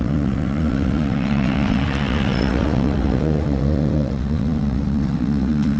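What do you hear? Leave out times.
Several motorcycles idling together: a steady, unbroken low engine note.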